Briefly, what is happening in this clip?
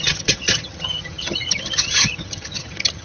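Three-day-old quail chicks scratching and pecking through shredded-paper bedding: rustling and many short clicks, with soft, high, short peeps throughout.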